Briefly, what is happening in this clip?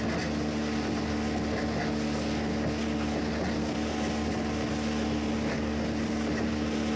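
Motorboat engine running steadily at speed, a constant drone, under the rush of water and spray along the hull and wind on the microphone.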